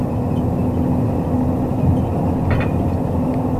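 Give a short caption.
MAZ truck crane under way: a steady diesel engine drone with road noise, holding an even pitch.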